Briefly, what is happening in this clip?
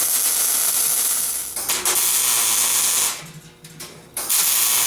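MIG welder arc crackling as steel water-heater tank pieces are welded together.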